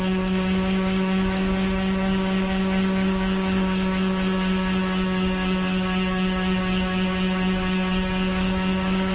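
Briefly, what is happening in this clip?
Twin electric motors and propellers of a Skywalker RC plane running steadily in flight: a constant drone with a thin high whine over it.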